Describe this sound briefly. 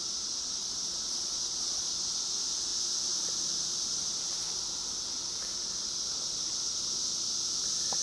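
Dense chorus of periodical cicadas.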